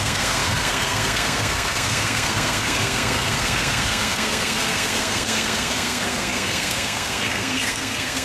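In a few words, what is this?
rain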